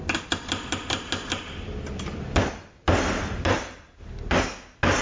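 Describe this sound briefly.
Soap loaf mold filled with fresh hot process goat's milk soap being banged down on the counter to knock out trapped air.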